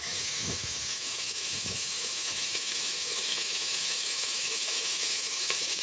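Soaked chana dal (split chickpeas) tipped into hot oil and whole spices in an aluminium pressure cooker, setting off a steady sizzle that starts suddenly about a third of half a second in, as the dal is turned with a spoon.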